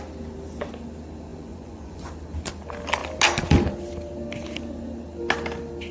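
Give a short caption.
A few sharp clicks and knocks of small objects being handled and set down on a tabletop.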